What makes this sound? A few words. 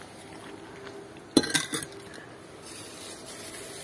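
clinking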